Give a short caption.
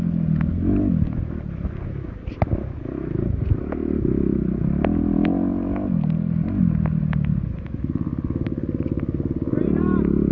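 Off-road dirt bike engine revving up and down as it accelerates and slows on a muddy trail, heard from a camera mounted on the bike, with frequent knocks and clatter from the bike over rough ground.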